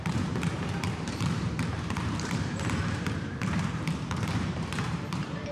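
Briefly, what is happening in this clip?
Basketball dribbled on a hardwood gym floor: a quick, even run of bounces that carries on steadily as the player works through a cone drill.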